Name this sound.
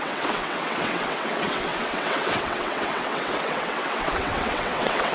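stream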